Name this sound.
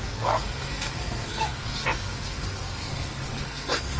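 magpie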